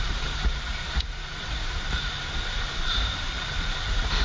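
A motor vehicle engine running steadily, with a deep uneven rumble under a constant hiss and a couple of brief clicks.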